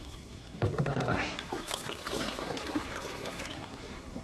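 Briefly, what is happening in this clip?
Kayak being paddled through flooded woodland: paddle strokes in the water with scattered sharp knocks.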